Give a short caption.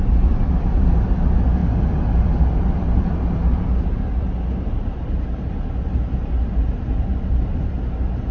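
Steady low road and engine noise inside a Ram pickup's cab, driving slowly in four-wheel drive over a snow-covered road.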